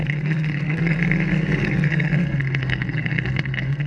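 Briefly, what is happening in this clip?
Kart cross buggy's engine running steadily under way, heard from on board the moving buggy.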